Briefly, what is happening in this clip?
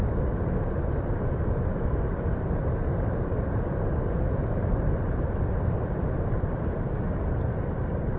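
Distant ocean surf breaking on a beach at low tide: a steady low rumble with no separate breakers standing out.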